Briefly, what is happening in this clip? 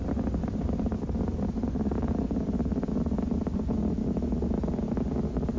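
Steady low rumble of rocket engines, even and unchanging, with no sudden bangs.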